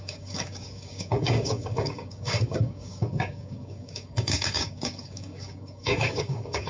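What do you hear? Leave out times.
A deck of tarot cards shuffled by hand: an irregular run of quick clicks and clacks as the cards slide and tap against each other.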